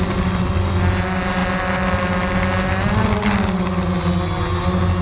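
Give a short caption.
DJI Phantom quadcopter's motors and propellers buzzing steadily, heard close up from the camera on board, over a low rumble.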